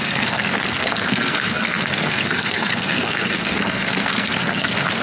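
Town fountain's spout running a steady stream of water into its stone basin, a continuous splashing.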